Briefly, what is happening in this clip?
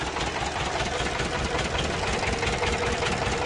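The engine of a mobile sugarcane-juice cart running steadily. The same engine drives the cart and powers its cane crusher.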